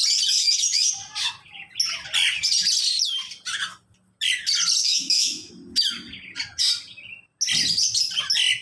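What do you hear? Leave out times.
A mixed flock of aviary birds chirping and squawking together. The calls overlap densely and drop out briefly a few times.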